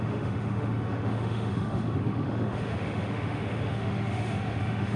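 Vehicle ferry's engine running steadily under way, a low, even drone.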